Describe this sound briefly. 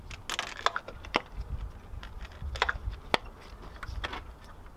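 Spark plug wires being handled and their rubber boots pushed down onto the spark plugs: a handful of sharp clicks amid the rustle of the wires.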